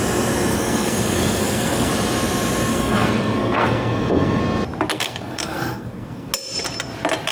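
Two-post vehicle lift letting a truck down: a steady hydraulic hiss for about five seconds that then fades. After it come scattered sharp metallic clinks and knocks.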